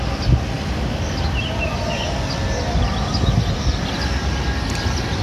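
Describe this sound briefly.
Outdoor ambience.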